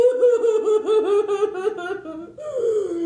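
A boy's loud, long vocal outburst: a held high cry that breaks into a rapid pulsing warble like laughter, then glides down in pitch and fades near the end.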